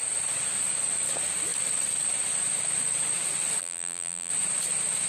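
Steady high-pitched insect trill, with a few faint clicks of dry sticks being laid together for a fire.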